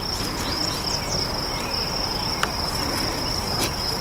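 Insects chirping in a steady, pulsing high trill, with a couple of faint short clicks near the end.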